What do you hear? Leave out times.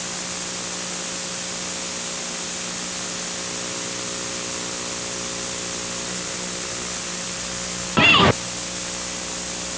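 Steady electrical mains hum in place of the game's sound: the recording's audio has dropped out.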